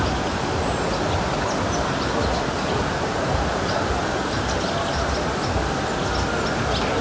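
Outdoor nature ambience: a steady low hiss with faint, scattered short bird chirps and calls throughout.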